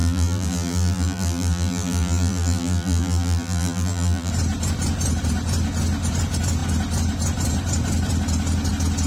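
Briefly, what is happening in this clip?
Harley-Davidson Ironhead Sportster V-twin idling steadily.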